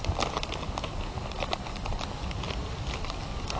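Irregular clicks and taps, a few to several a second, over a steady low rumble.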